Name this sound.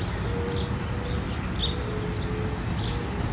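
train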